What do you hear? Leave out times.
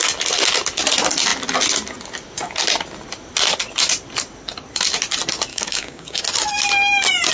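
Plastic seasoning-mix sachet crinkling in the hands and being torn open, in a long run of irregular crackles.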